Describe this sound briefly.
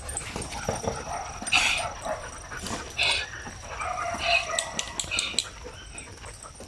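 Dogs on an off-leash walk: scattered short whines and yips, with clicks and scuffs of feet and paws on asphalt.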